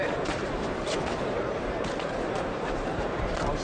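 Boxing arena background of crowd murmur and scattered voices, with about half a dozen sharp slaps of boxing gloves landing on the fighters' bodies during a clinch.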